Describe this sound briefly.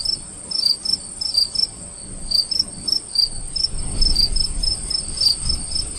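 Crickets chirping in a fast, even rhythm over a steady high insect trill, with low rumbling now and then.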